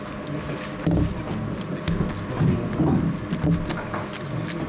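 A 3x3 speed cube being turned one-handed: a run of quick plastic clicks from the layer turns, with a louder knock about a second in.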